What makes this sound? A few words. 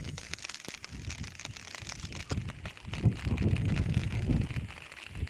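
rustling vegetation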